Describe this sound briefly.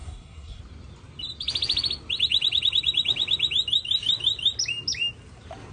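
Domestic canaries singing: long, fast rolling trills of rapidly repeated notes, phrase after phrase.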